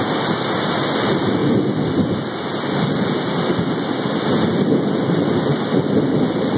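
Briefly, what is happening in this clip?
Steady rain pouring down in a thunderstorm.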